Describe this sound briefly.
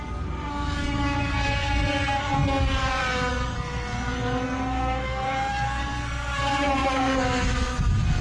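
Twin 2200 kV brushless motors and propellers on a Ritewing Nano Drak 28 RC flying wing whining overhead. The pitch swings up and down again and again as the plane passes and the throttle changes.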